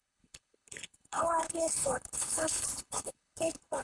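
Short, indistinct voice sounds after about a second of near silence: a person talking or babbling in brief bits.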